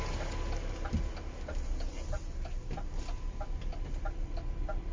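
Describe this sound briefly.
DAF XF 510's diesel engine idling steadily.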